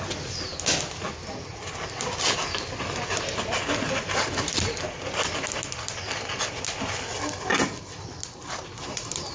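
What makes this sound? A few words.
animal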